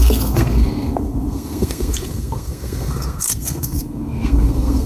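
Plastic fork scraping and clicking against food in a cardboard takeaway box: a few small clicks at the start and a sharper click about three and a half seconds in.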